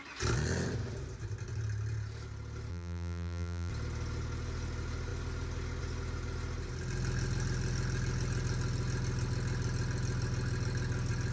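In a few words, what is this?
car engine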